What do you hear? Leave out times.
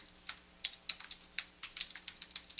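Computer keyboard typing: a quick, uneven run of key clicks as a sentence is typed.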